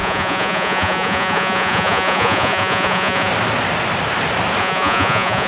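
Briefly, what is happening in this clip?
Steady rushing noise of typhoon wind and heavy rain, an even hiss that does not let up.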